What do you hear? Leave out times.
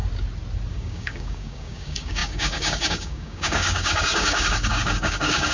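Paintbrush scrubbing oil paint onto a canvas panel: a faint scratching of quick, repeated strokes.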